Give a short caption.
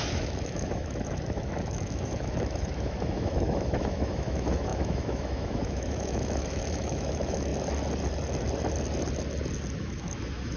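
Steady wind buffeting and road noise from a Yamaha scooter ridden at about 35 km/h, heaviest in the low rumble.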